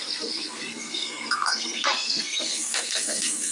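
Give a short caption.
Metal spoon scraping and clinking against a frying pan while onions and egg are stirred and scrambled.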